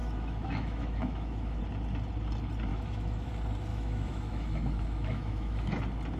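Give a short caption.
Hitachi crawler excavator's diesel engine running steadily while it digs soil, with scattered clanks and knocks through the work.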